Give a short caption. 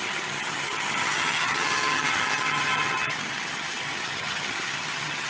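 Heavy rain pouring steadily on a road with passing traffic.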